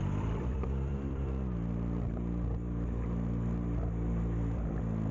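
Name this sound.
motorcycle engine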